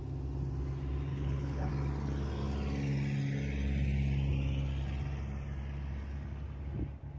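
A motor vehicle driving past on the road: a steady engine hum with tyre noise that grows to its loudest a little past the middle, then fades away.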